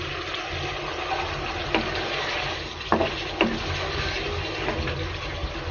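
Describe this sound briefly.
Potatoes and a fish head sizzling as they fry down in spiced gravy in a non-stick wok.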